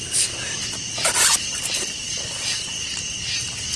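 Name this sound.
cricket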